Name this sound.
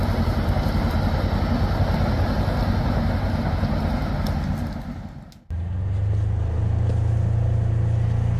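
bulldozer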